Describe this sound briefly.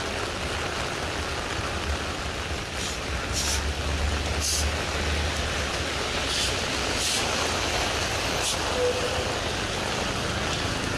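Steady rain falling on wet brick paving and a road.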